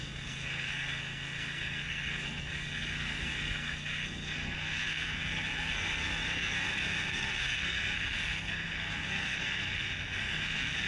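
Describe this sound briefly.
Honda CX500 V-twin engine heard from the rider's helmet camera while riding, with wind rushing over the microphone. The first stretch is quieter.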